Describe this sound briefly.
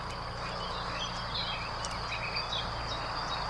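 Countryside ambience: a steady high-pitched insect sound with scattered short bird chirps over a low steady rumble.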